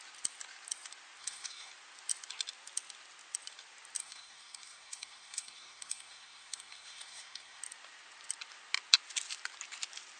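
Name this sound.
rifle loading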